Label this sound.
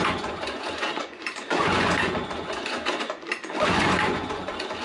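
lawn mower engine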